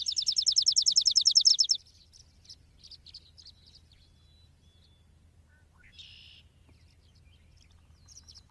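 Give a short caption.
Dusk insects, such as cicadas or crickets, calling in high, buzzing, rapidly pulsing trills.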